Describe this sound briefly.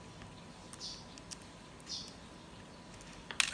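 Handling noise from a plastic sports watch and its nylon strap: a few sharp clicks and taps.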